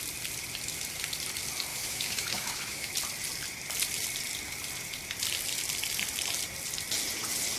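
Water running from a tap and splashing over hands washed under it for ablution: a steady hiss with small scattered splashes.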